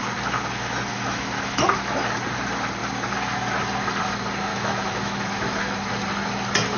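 KitchenAid stand mixer running with a steady motor hum, its dough hook turning pizza dough in a steel bowl. Two sharp clicks about five seconds apart, the second the louder.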